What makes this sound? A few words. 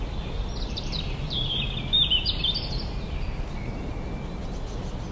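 bird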